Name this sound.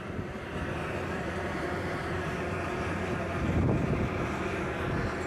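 truck engine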